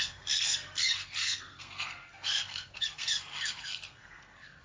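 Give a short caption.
A flock of sun conures screeching, in a rapid run of harsh, high calls.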